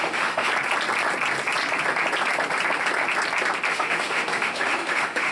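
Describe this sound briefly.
Applause from a roomful of people, many hands clapping steadily.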